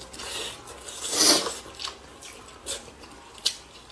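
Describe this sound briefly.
Eating sounds: chopsticks clicking and tapping against a ceramic bowl, mixed with the chewing of rice-flour-coated pork. The clicks come irregularly throughout, with a few louder knocks.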